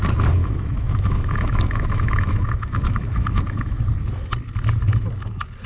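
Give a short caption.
Mountain bike being ridden over rough ground.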